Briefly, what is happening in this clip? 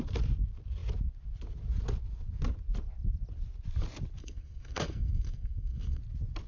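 Large cardboard shipping box being handled and opened: irregular sharp cracks and knocks of the cardboard flaps and tape, over a steady low rumble.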